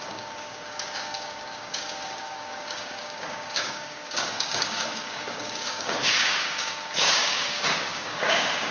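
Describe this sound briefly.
Wooden crate stacking machine at work: a motor hums steadily while wooden crates knock and clatter as they are lifted, stacked and moved along the conveyor.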